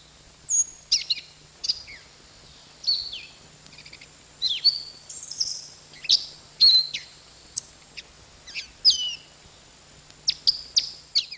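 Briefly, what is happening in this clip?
Birds chirping: a string of short, sharp calls, many sweeping quickly down in pitch, coming at irregular intervals over a faint steady low hum.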